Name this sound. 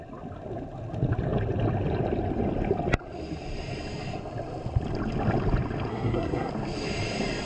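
underwater bubbles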